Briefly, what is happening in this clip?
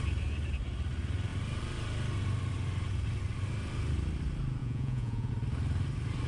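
Adventure motorcycle's engine running steadily while being ridden, with a rushing noise over it.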